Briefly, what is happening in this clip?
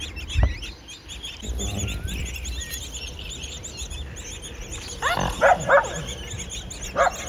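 Small birds chirping and twittering, with a steady low rumble underneath.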